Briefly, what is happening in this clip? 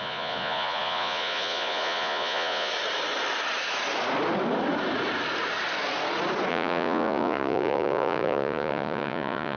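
Red Arrows BAE Hawk T1 jets taking off and climbing away in formation.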